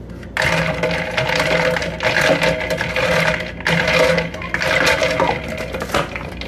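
Electrolyte drink being mixed in a 40-ounce tumbler: a steady rattling and clinking with a hum under it, starting about half a second in and dying down near the end.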